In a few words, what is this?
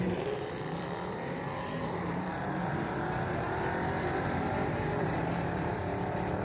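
car engine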